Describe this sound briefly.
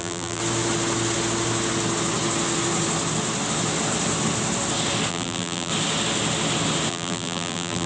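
Farm machine running steadily.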